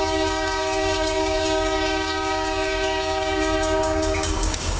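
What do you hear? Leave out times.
Locomotive air horn sounding the grade-crossing pattern: long, long, short, long. Each blast is a chord of several tones. Under it are a steady low diesel rumble from the approaching train and a crossing signal bell ringing in an even, rapid beat.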